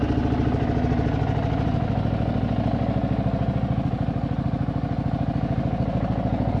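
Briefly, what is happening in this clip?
Kawasaki KLR650's single-cylinder four-stroke engine idling steadily as it warms up after a cold start.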